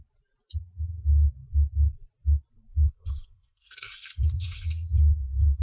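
A clear plastic bag crinkling and rustling as it is handled, in bursts about halfway through and near the end, over a run of short dull knocks that are the loudest sound.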